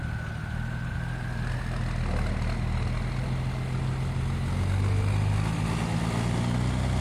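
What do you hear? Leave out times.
M35A2 deuce-and-a-half army truck's multifuel diesel engine running at low speed as the truck approaches and manoeuvres in, growing louder, with a high whine that rises and falls with engine speed.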